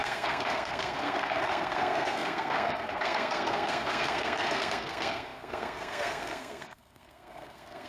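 Screacher sail cloth crackling and rustling as it is wound up on a code zero furler, stopping about six and a half seconds in once the sail is rolled.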